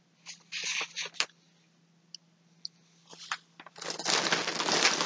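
Packaging rustling and crinkling as yarn is handled: a few short rustles, a quiet pause, then about four seconds in a longer, louder stretch of rustling and crinkling.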